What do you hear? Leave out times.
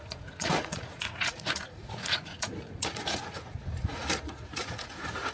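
A fabric carry bag rustling as camping gear is unpacked, with scattered sharp clacks of its metal parts.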